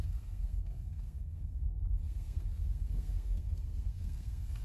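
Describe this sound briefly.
Steady low rumble of road and tyre noise inside the cabin of a Toyota Noah E-Four hybrid minivan driving on a snow-covered road.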